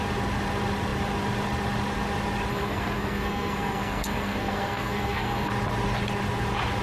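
Steady mechanical hum, with a few short sharp clicks from about three and a half seconds in as a fishing reel is handled.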